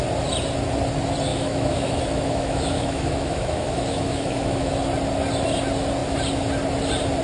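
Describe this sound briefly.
Steady low droning noise with a constant hum.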